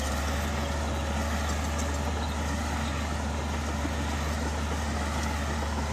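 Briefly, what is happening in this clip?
Heavy diesel earthmoving machinery running.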